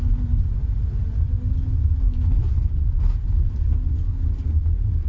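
Inrecar Géminis Puma bus on a Mercedes-Benz LO 916 diesel chassis driving along, heard from inside the passenger cabin: a loud, steady low engine and road rumble, with a brief rattle a little past halfway.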